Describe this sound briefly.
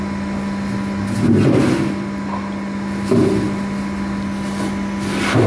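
A steady low electrical hum.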